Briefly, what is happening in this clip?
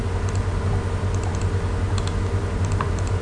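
Scattered faint clicks of a computer keyboard and mouse over a steady low hum.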